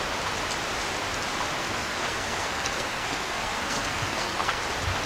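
A steady, even hiss like falling rain, which cuts in abruptly just before and holds level, with a few faint ticks on top.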